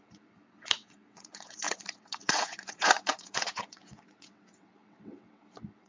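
Foil wrapper of a basketball trading-card pack crinkling as it is torn open by hand and the cards are pulled out. A dense run of sharp crackles lasts about three seconds, and a few light clicks of the cards being handled follow.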